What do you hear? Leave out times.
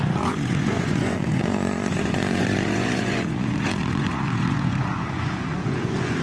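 Motocross motorcycle engines revving on the track, their pitch rising and falling with the throttle in a continuous loud drone.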